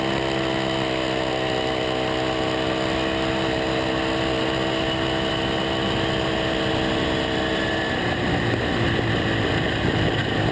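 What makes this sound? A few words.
race car engine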